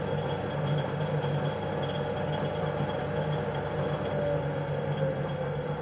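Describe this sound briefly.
Harrison L6 lathe running under power with its repaired clutch now working.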